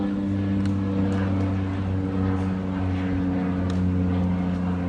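A motor running steadily with a low hum. Two faint sharp taps, about a second in and about four seconds in.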